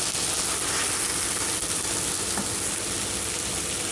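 Grated-mango pachadi in its sugar and oil sizzling steadily in the pan on residual heat just after the gas is switched off, with a few faint clicks. The sizzle cuts off just before the end.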